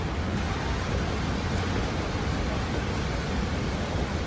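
Steady low noise of a passenger train moving behind Shay geared steam locomotives, heard from on board the car, with no clear beat.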